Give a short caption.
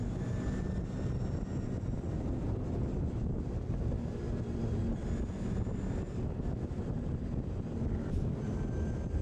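Quad bike (ATV) engine running under way, its pitch shifting as it goes.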